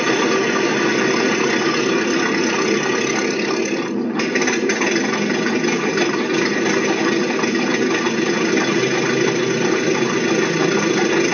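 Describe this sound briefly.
A steady mechanical running sound with a rattle, like an engine idling.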